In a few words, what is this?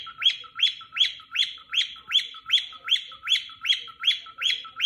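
cockatiel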